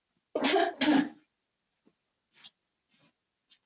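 A person coughing twice in quick succession, about half a second in.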